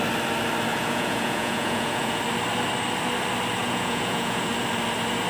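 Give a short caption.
Massey Ferguson 375 tractor's diesel engine running steadily while it drives a tractor-mounted backhoe digging soil.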